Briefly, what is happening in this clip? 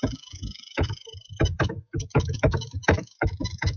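Computer keyboard typing.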